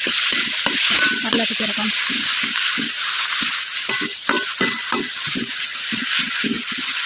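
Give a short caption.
Crumbled paneer and onions sizzling in hot oil in a metal kadhai, with a steady hiss.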